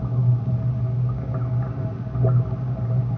Gabaldón, Cuenca, España - Abandoned oil borehole
Two contact microphones placed on an oil borehole.
4 January 2004, ~16:00